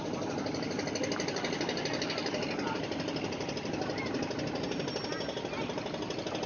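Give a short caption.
A boat's diesel engine running steadily with a fast, even knock, heard from on board.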